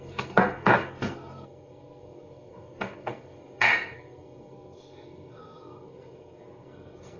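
Kitchen clatter: several sharp knocks and clinks of jars and containers being handled and set down on a countertop, in a cluster about half a second in and again around two and a half to three and a half seconds in, the last one ringing. A steady low hum runs underneath.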